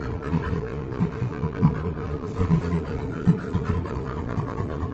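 Chimpanzee play laughter: quick, breathy panting in a rough rhythm from two chimpanzees wrestling in play.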